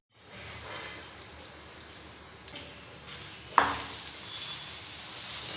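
A paratha frying on a hot iron tawa with a faint steady hiss. About three and a half seconds in, a spoon clicks against it as ghee is spread over the paratha, and the sizzling grows louder.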